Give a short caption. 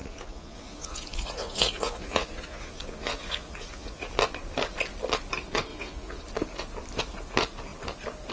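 A person chewing fried tilapia and rice close to a clip-on microphone, with many short, irregular crunches and wet mouth sounds.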